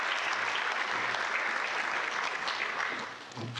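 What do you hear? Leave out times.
Audience applauding.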